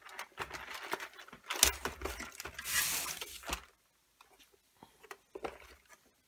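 Small plastic parts-organizer box being handled while searching for a spade connector: clicks and knocks of the plastic lid and box with small metal parts rattling inside. Busiest in the first four seconds, then scattered light clicks.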